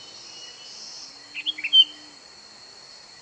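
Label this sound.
bulbul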